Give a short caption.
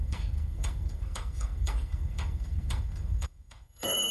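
Small toaster oven.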